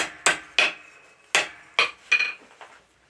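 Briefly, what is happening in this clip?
Blacksmith's hand hammer forging a red-hot steel bar on an anvil.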